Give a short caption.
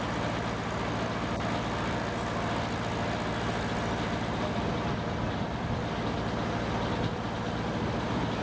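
Antique circular sawmill running steadily, its large saw blade spinning and its belt drive and power unit running at an even, unchanging pitch.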